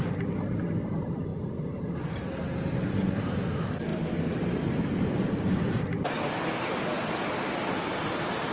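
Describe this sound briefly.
A vehicle driving along a road, a steady low rumble of engine and road noise.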